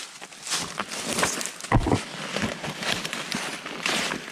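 Footsteps crunching through dry leaves, pine needles and twigs, with brush swishing and crackling against clothing as someone pushes through thick woods. There is a heavier thump about two seconds in.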